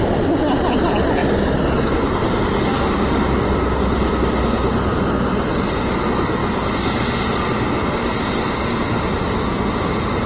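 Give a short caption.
Helicopter running on the ground with its rotor turning.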